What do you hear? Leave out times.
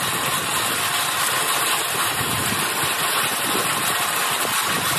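Steady rolling noise of a power wheelchair and the red metal-mesh wagon it tows moving along an asphalt street: wheels running on the pavement with the chair's motor hum.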